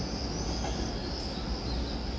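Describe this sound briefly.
Railway station background noise.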